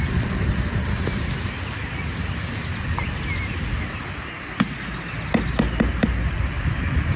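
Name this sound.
spoon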